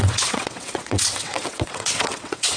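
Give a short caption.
Damp dead branches and twigs being snapped and broken by hand: an irregular string of sharp cracks and snaps.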